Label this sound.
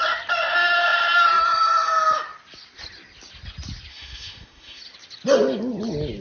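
rooster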